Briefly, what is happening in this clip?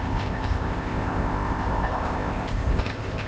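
Steady wind and rolling noise on the microphone of a camera riding along on a bicycle.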